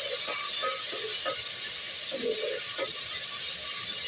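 Liver and onions frying in oil in a metal pot: a steady sizzle, with a few faint clicks.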